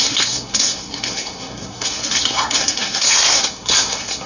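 Shiny trading-card pack wrapper crinkling as it is torn open and the cards are slid out. The rustles come in faint short bursts, the loudest about three and a half seconds in.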